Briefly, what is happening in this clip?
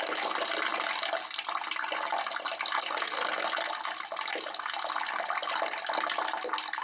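A man's urine stream splashing steadily into toilet bowl water.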